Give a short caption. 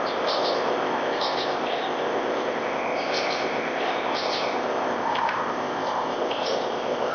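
Steady hum of a stopped JR 311 series electric train's running equipment at the platform.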